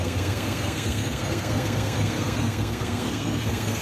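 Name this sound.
diesel engine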